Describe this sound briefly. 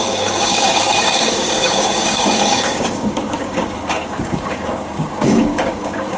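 Miele Professional PW6055 washing machine taking in water for its prewash.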